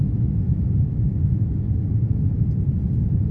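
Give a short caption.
Steady low rumble of engine and airflow noise inside the cabin of a Boeing 787-9 climbing out after takeoff, with a faint steady hum.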